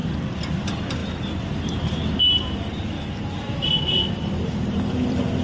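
Steady low street-traffic rumble mixed with hot oil sizzling in a large kadai as bondas deep-fry. Two short high-pitched sounds cut through, about two seconds in and again about a second and a half later.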